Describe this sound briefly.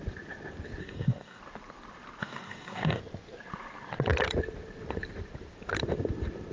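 Muffled underwater sound picked up by an action camera in its waterproof housing: a low gurgling bed with scattered sharp knocks and clicks against the case.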